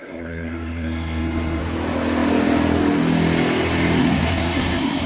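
A motor vehicle passing by: its engine and road noise grow louder, peak about halfway through, then fade away.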